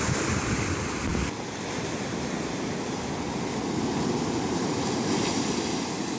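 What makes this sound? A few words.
ocean waves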